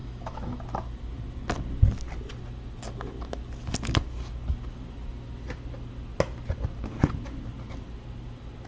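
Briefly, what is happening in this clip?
Chromium Panini Prizm soccer cards being handled on a tabletop playmat: scattered faint clicks, taps and slides of card stock.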